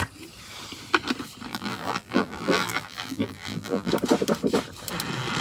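Gulping and swallowing of fizzy Diet Coke drunk from a plastic bottle, with a run of small irregular clicks and mouth noises.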